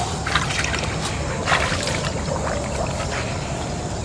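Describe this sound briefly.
Shallow muddy water sloshing and splashing as a person wades and works with their hands in it.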